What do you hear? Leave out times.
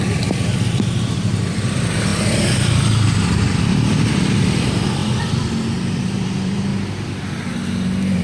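Motorcycles and a car passing over a railway level crossing, engines running as they go by.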